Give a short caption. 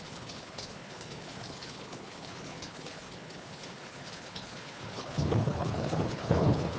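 Shower running: a steady hiss of water spraying and splashing on tile, with small crackling drips.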